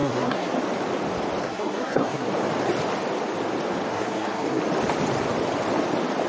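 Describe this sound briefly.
River water rushing steadily through the Virgin River's narrow canyon.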